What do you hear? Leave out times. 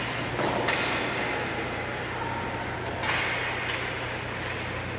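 Ice hockey game sounds in an arena: a steady hum and general rink noise, broken by several sharp knocks and thuds.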